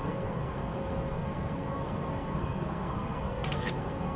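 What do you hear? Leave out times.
Two 381-series limited express electric trains: one stands with a steady hum while the other rolls slowly in and draws up beside it. There is a low rumble throughout.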